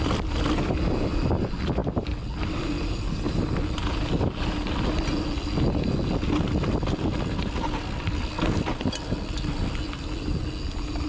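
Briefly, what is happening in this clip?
Giant mountain bike riding down a dirt trail: tyres rolling over the ground and the bike rattling and knocking over bumps, over a constant low rumble.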